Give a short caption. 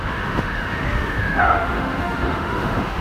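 Motorcycle riding along, its engine running steadily under wind rushing over the microphone.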